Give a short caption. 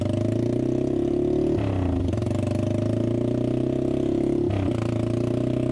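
Yamaha TimberWolf ATV's single-cylinder four-stroke engine running under way, loud through a rusting muffler.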